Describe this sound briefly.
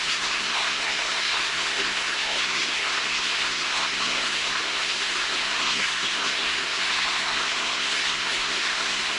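Steady, even rush of water with a fine patter of small drops.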